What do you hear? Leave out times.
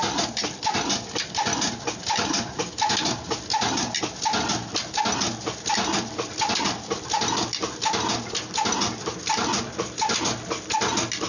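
Sadaqat 35 HP horizontal diesel engine with a heavy flywheel running steadily under load, driving a belt to a water pump.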